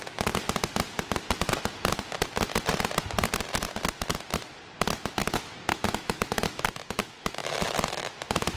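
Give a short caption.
Fireworks display.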